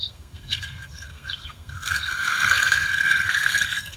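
A hand concrete edging tool scraping along the joint of freshly laid concrete in one stroke of about two seconds, starting and stopping abruptly, with birds chirping.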